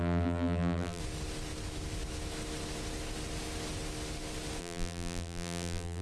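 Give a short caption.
Motorboat engine running steadily.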